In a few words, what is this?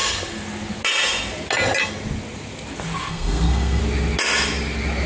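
excavator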